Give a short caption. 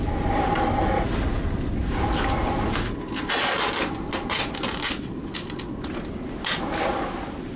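Rustling and handling of plastic protective suits and cloth as a rag gag is pushed into a man's mouth.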